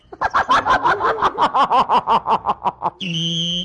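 A man mimicking a football referee with his voice: a fast run of short repeated vocal sounds for about three seconds, then a held, whistle-like note near the end that imitates a referee's whistle blast.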